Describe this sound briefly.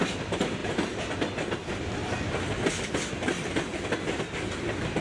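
Loaded PPLX coal hopper cars of a freight train rolling past, their steel wheels clacking steadily over the rail joints.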